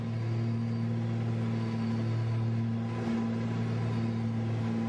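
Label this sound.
aircraft engine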